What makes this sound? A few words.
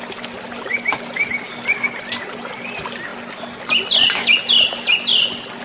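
birds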